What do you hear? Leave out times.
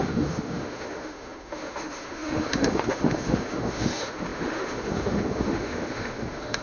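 Mountain bike riding on a dirt singletrack trail: knobby tyres rumbling over the ground and the bike rattling, with a few sharp clacks and wind buffeting the camera's microphone.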